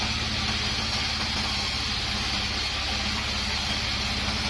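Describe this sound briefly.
A large 36-inch bandsaw running steadily, its blade ripping a kapok (randu) wood offcut lengthwise: a constant low motor hum under an even hiss of the cut.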